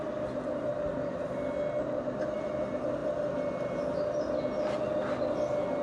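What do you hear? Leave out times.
Remote-controlled model road-train truck driving slowly, a steady mechanical drone with a high whine that grows louder as it comes closer.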